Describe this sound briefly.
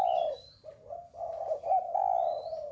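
Spotted dove cooing, one coo phrase after another with short gaps between them.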